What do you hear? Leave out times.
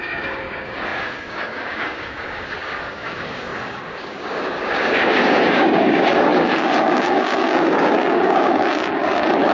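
Mitsubishi F-2 fighter's single F110 turbofan jet engine on a low approach: first a moderate rumble with a falling whine.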